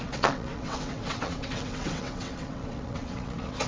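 Handling of a foam RC jet's fuselage and canopy: a sharp click about half a second in as the magnet-held canopy is fitted, then light rustling and a smaller click near the end, over a low steady hum.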